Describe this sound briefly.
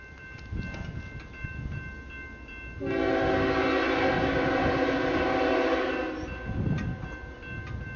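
Railroad grade-crossing bell ringing steadily, with a low rumble underneath.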